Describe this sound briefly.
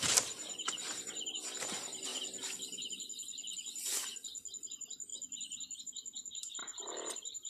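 Birds chirping over a steady, high-pitched trill, with a few short sharp clicks.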